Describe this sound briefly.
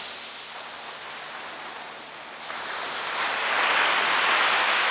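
Ocean surf breaking and washing up the beach.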